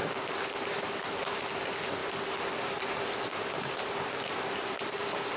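Japanese Chin gnawing on a bone: irregular sharp clicks of teeth on the bone, several a second, over a faint steady hum.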